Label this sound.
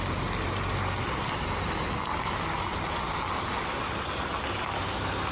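semi truck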